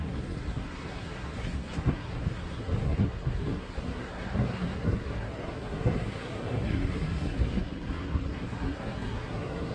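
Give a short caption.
Wind buffeting the microphone over breaking surf, a gusty low rumble throughout.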